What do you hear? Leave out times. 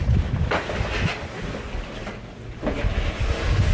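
Large cardboard shipping box being handled and opened.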